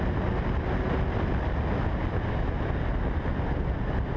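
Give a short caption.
2011 Lotus Elise's four-cylinder engine under hard acceleration on a race track, its note climbing through the revs, easing off.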